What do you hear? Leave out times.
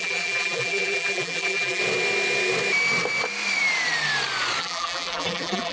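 Small metal-cutting band saw running steadily as it cuts through a thick-walled steel tube.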